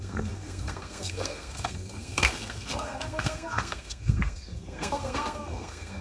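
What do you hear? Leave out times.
Indistinct chatter of people talking nearby, with scattered knocks and scuffs of footsteps on a rocky path. A steady low rumble runs underneath.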